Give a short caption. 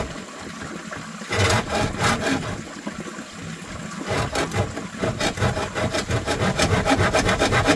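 A hand saw cutting wood in several bursts of rhythmic strokes.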